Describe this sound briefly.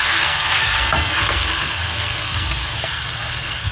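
Minced garlic frying in a hot steel wok.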